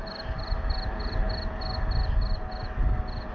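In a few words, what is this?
cricket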